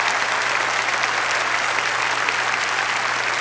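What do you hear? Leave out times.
A large audience applauding steadily.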